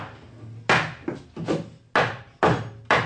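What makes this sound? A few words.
hammer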